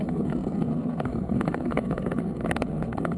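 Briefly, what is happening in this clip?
Steady rumble of wind on the microphone and knobby mountain-bike tyre noise rolling on asphalt, heard from a handlebar-mounted camera, with a few sharp knocks as the bike jolts over bumps.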